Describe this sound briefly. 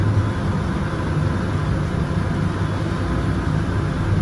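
Steady low drone with a hiss over it, unbroken and even, with no knocks, clicks or tool strikes in it.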